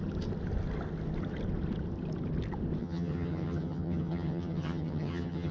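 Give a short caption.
Small fishing boat's engine running steadily at low speed, with water splashing against the hull.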